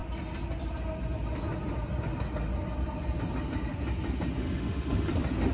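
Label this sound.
freight train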